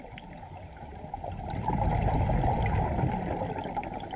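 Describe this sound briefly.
Scuba breathing heard underwater through a regulator.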